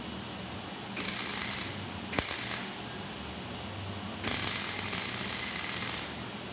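MIG welder arc crackling in four short bursts of welding, with pauses between as the arc is struck and stopped; the longest burst lasts nearly two seconds.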